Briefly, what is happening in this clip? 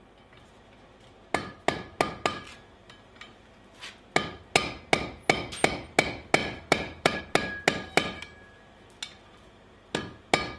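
Blacksmith's hand hammer striking a red-hot ring of iron (the eye of a bottle opener) over the horn of an anvil.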